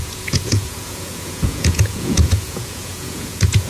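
Computer keyboard being typed on: a few quiet, irregularly spaced keystrokes.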